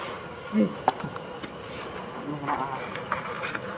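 A flying insect buzzing briefly close by, once just under a second in and again at about two and a half seconds, with a few light clicks over a faint outdoor background.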